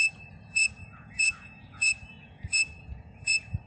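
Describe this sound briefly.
A pen cap blown as a whistle to imitate a grey francolin's call.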